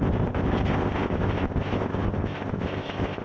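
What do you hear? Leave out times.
Steady wind noise buffeting the microphone over the road rumble of a Kaabo Wolf King GT electric scooter riding along a paved street.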